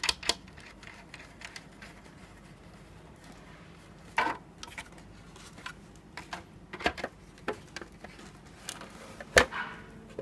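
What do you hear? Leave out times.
Hard black plastic parts and small metal fasteners being handled and fitted by hand.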